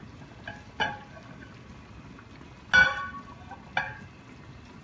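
Metal kitchen tongs clinking and knocking as cooked spaghetti is lifted out of a strainer: four short clicks, the one about three seconds in much the loudest, with a brief metallic ring.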